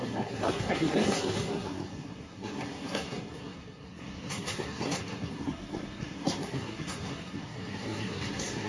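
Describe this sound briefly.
Freight cars of a long train rolling past.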